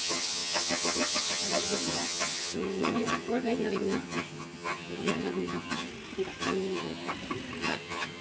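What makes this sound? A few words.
frying pan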